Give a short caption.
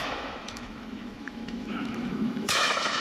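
Three shotgun shots fired at driven game birds.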